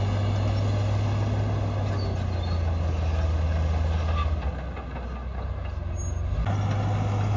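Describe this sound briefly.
Heavy earth-moving machinery engine running loud and steady.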